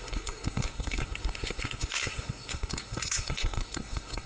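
Small clicks and rattles of WE airsoft 1911 pistol parts being handled and fitted together, a tan slide going onto a black lower frame. Two sharper clicks come about a second apart midway.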